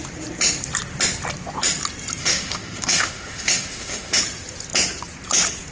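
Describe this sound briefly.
Hand swishing water and neem leaves around in a plastic tub.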